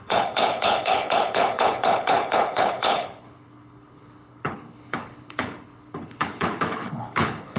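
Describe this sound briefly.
Rubber hammer tapping on a Kohler Magnum 18 engine cylinder: a few single taps.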